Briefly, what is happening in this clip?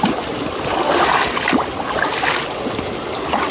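A shallow mountain creek running over stones, trickling and gurgling.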